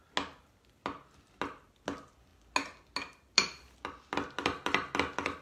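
Metal spoon clinking against a small glass bowl while stirring food colouring into ricotta cannoli cream. The taps come about every half second at first, then quicker and closer together for the last two seconds.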